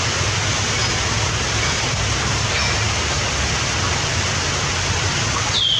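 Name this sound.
ambient noise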